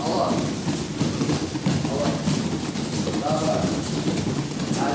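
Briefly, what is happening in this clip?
Many children running barefoot on judo tatami: a steady stream of soft footfalls on the mats.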